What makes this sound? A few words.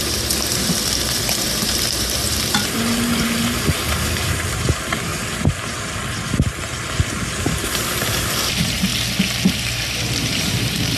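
frying pan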